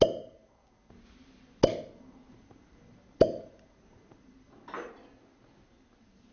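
Glass cupping cups popping onto the skin of a patient's back as the flame-heated vacuum pulls them on, three sharp pops with a brief glassy ring about a second and a half apart. A softer, fainter sound follows about four and a half seconds in.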